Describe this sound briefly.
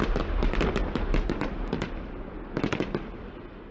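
Fireworks: a salvo going off at once with a sudden loud bang.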